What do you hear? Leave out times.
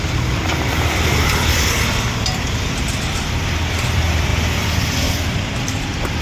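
Roadside street ambience: a steady low rumble of passing road traffic, with a few faint clicks.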